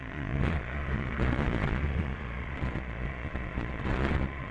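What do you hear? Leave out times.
Motorcycle engine running at low road speed.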